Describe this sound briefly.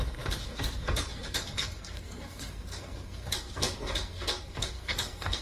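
A corgi's claws tapping and scratching on a glass sliding door as it paws to be let in.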